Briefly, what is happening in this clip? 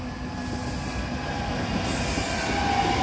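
Electric multiple-unit passenger train running past at close range as it brakes into a station platform.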